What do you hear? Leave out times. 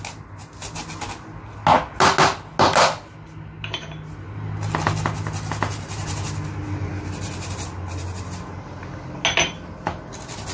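Garlic cloves being grated on a metal hand grater.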